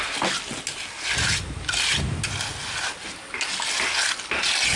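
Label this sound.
water splashing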